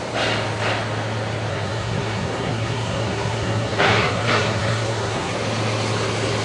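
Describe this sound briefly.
Steam locomotive's chime whistle blowing.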